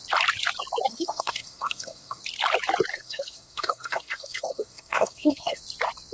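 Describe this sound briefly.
Small waves lapping and dripping against a kayak's hull as it glides: irregular light splashes and plips, over a faint steady high hiss.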